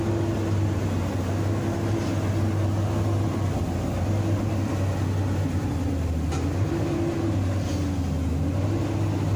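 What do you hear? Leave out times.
JCB JS205 excavator's diesel engine running at raised revs, heard from inside the cab. Its note dips and recovers several times as the machine is worked. This is a test run after the excavator was sunk in peat mud.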